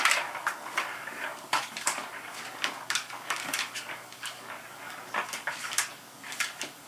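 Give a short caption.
A ball rattling and rolling round a plastic figure-eight cat track toy as two kittens bat at it, with irregular bursts of clicks and clatter and short runs of rolling.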